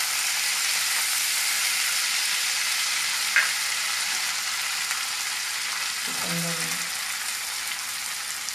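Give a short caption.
Butter-based sauce sizzling in a frying pan as a silicone spatula stirs it, with a few sharp taps of the spatula against the pan.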